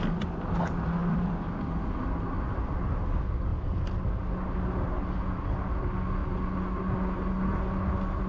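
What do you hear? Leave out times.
Steady riding noise from a Rad Runner Plus e-bike on a paved path: wind rumbling on the microphone and tyres rolling, with a steady low hum throughout.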